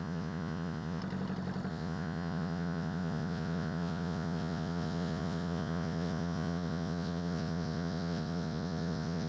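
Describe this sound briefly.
1982 Honda flat-four motorcycle engine idling steadily, its even note holding without revs or change.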